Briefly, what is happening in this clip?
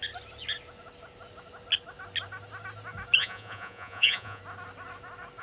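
Blacksmith lapwings calling: sharp, clinking calls.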